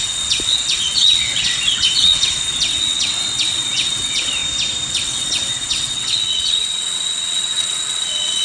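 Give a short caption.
Forest ambience.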